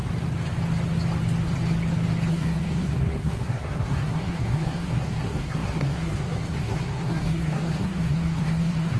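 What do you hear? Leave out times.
Heavy rain falling steadily.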